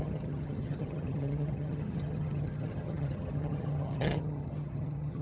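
Steady low rumble of a boat's engine and wind on the water, with a brief louder rush about four seconds in.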